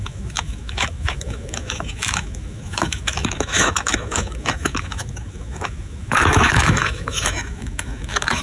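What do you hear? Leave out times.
A Loopeez fidget toy, glitter-filled beads on a blue elastic cord, being squeezed and worked in the hand: quiet scattered clicks and crinkly rustles.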